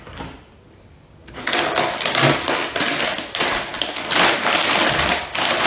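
Food packaging rustling and crackling as products are handled and taken out of an opened box. It starts about one and a half seconds in as a dense, continuous crackle after a quiet start with a few light taps.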